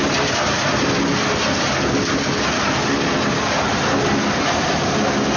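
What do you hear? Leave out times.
Loud, steady machinery noise of a plastic film recycling line.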